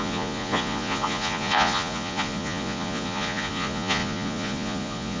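Small wood cooking fire being tended: scattered light crackles and clicks of burning and handled twigs, with one sharper crack about one and a half seconds in.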